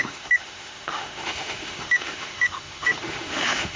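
Power Probe ECT2000 wireless receiver giving a few short, high, widely spaced beeps as it is passed along the wiring harness, picking up the test signal sent down the sensor wire. There is a rustle of hand and harness near the end.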